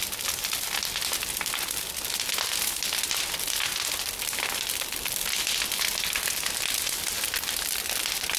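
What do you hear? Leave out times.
A large bonfire of brush branches burning, with a dense, continuous crackling of many sharp pops and snaps from the burning twigs.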